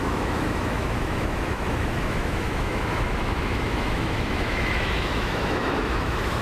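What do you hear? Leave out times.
Storm-force wind buffeting the microphone in a steady, heavy rumble.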